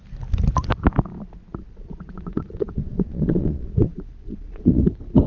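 Water gurgling and sloshing around a camera lowered into a clear spring, heard muffled underwater: a low rumble with an irregular string of sharp knocks and pops, loudest around half a second in and again near the end.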